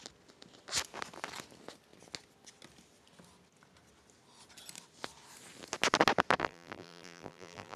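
Dog and puppies play-wrestling on a tiled floor: scuffling and scattered claw clicks, with two louder rough bursts of tussling, one about a second in and a louder one about six seconds in.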